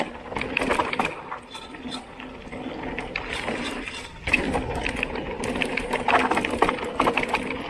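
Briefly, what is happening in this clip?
Mountain bike riding down a dirt forest singletrack: tyres on the loose ground and the bike's parts rattling and clicking over bumps, with a steady buzz of the rear freewheel hub ratcheting while coasting.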